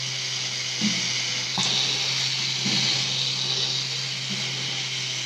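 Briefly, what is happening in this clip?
Tattoo machine running steadily as its needle shades skin: a constant low hum under a hiss, with a few soft clicks along the way.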